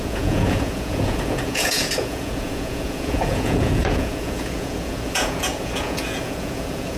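A few sharp knocks and clinks of kitchen things being handled at the counter, the loudest a single knock about three and a half seconds in, with lighter clicks after it.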